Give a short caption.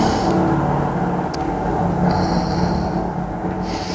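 Puppies growling and snorting as they play-fight, a continuous low raspy rumble with short hissy breaths and a few sharp clicks.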